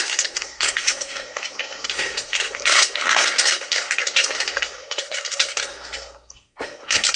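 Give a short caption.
Pot of Thai yellow chicken curry broth simmering in a stainless steel stockpot, bubbling and crackling in irregular bursts.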